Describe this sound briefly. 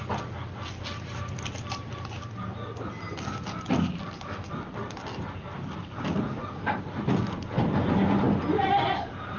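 Light knocks, taps and clicks of workshop parts being handled on a plywood bench, a sanding backing pad picked up, turned over and set down, over a steady low hum.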